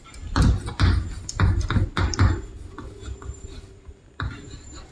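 Writing by hand: a run of irregular short pen strokes and taps on the writing surface, bunched in the first two and a half seconds and sparser after.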